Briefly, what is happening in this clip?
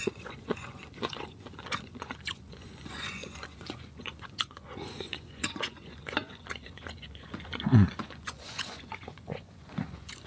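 A person chewing crunchy food, with many irregular crisp crunches and bites.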